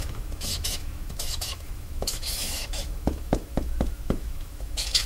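Felt-tip marker drawing on paper: quiet, short scratchy strokes, with a run of quick taps about two and a half seconds in as a row of dots is dabbed along the top of the drawing.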